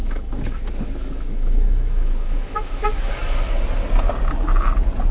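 Two short car-horn toots about two and a half seconds in, over the steady low rumble and occasional knocks of a car driving on a rough dirt road, heard from inside the cabin.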